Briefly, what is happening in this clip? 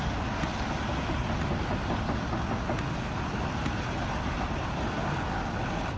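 Hand tools on a car's rear wheel hub: scattered metallic clicks and ticks as a long-handled wrench tightens the hub bolts, over a steady low workshop rumble.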